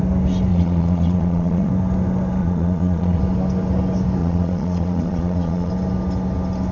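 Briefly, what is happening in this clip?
Airliner engines heard from inside the passenger cabin: a steady, even hum with a strong low drone as the plane lines up on the runway for takeoff.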